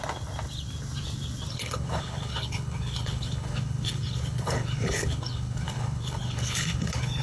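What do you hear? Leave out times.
Irregular clicks and clinks of eating utensils against a plate, some with a brief ring, over a steady low hum.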